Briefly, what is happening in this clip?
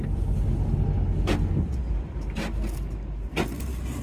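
Small passenger ferry's engine running with a steady low rumble as the boat comes in to land, with several knocks and clunks.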